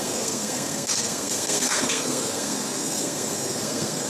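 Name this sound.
knocks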